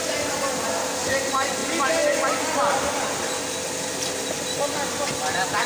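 Voices shouting and calling out around the cage at a combat-sports bout, with crowd chatter behind and a steady faint hum underneath.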